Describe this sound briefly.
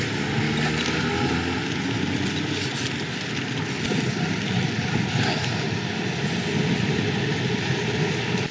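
Gravel bike riding noise: tyres rolling with rattles and clicks from the bike.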